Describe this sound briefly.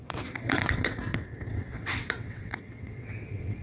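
Metal ear-cleaning tools clicking and scraping close to the microphone.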